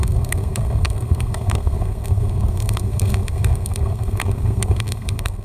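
Wood fire burning, with frequent sharp, irregular crackles and pops over a steady low rumble.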